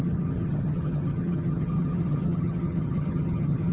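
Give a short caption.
Steady low rumble of a car's engine and tyre noise, heard from inside the cabin while driving slowly along a city street.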